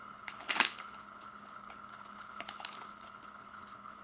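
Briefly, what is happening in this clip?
The plastic wrapper of a Chips Ahoy! cookie package crinkling in irregular bursts as it is handled and turned over.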